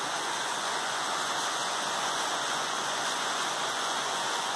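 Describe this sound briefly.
Heavy rain pouring down in a steady, loud hiss.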